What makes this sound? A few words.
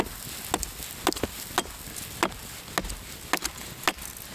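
hatchet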